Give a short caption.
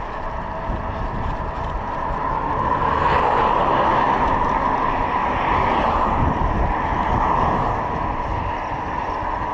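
Wind rushing over a GoPro Hero 3's microphone, mixed with tyre and road noise from a bicycle riding along a paved road.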